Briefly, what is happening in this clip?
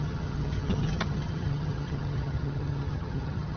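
Steady low rumble of a car's engine and tyres heard inside the cabin as it creeps along in slow traffic.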